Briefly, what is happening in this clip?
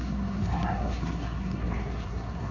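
Footsteps of people walking over grass and gravel, with faint chatter from other people and a steady low hum.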